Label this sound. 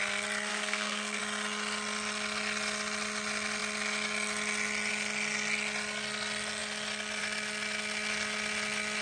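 angle grinder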